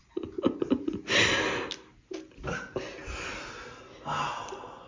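A person breathing hard in shock: three or four long, noisy breaths, the loudest about a second in, with a few small clicks before them.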